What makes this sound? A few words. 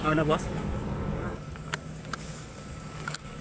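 engine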